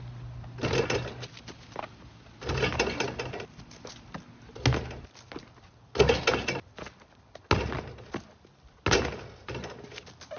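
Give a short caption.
Basketball dunk attempts on a portable hoop.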